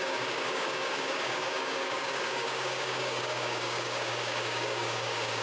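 Countertop blender running steadily, pureeing a full jar of tomatoes, peppers, cucumber and onion into gazpacho: a loud, even motor whir with a low hum.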